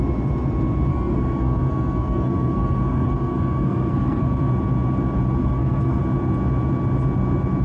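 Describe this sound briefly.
Cabin noise of a Boeing 737 MAX 8 in flight, heard from a window seat beside its CFM LEAP-1B engine.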